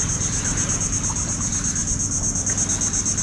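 Steady, high-pitched insect chirring pulsing rapidly, over a low steady rumble.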